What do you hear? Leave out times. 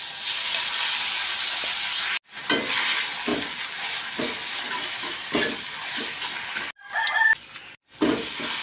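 Ground red chili sambal sizzling loudly in hot oil in a metal wok while a metal spatula scrapes and stirs it in repeated strokes.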